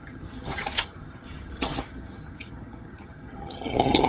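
A man drinking from a glass: a light clink as the glass is picked up, faint mouth sounds, then soft swallowing sounds about three and a half seconds in.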